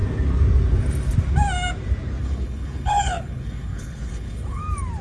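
Young tabby kitten meowing three times in short, high calls while pinned to the floor, the last one fainter and rising then falling, over a low rumbling background.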